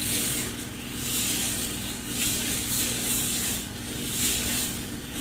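Plastic-gloved hands rubbing liquid straightening lotion through wet hair: a hissing swish that swells and fades about once a second with each stroke, over a faint steady low hum.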